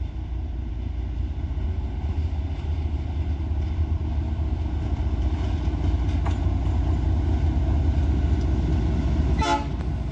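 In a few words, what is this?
freight train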